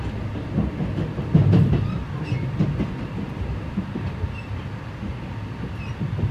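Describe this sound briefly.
E653 series express train heard from inside the passenger car while running: a steady low rumble of wheels on rail with irregular thumps.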